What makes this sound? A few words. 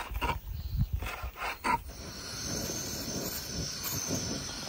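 knife chopping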